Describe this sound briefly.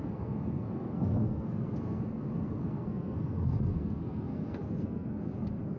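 Steady road and tyre noise heard inside a car's cabin at road speed.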